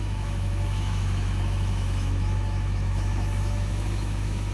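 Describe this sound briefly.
JCB backhoe loader's diesel engine running steadily as it works, with a thin steady whine over the low drone.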